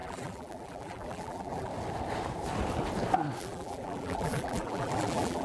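Wind buffeting the microphone: a rough, rumbling noise that grows slowly louder, with faint rustles of clothing as the climber works at the rock.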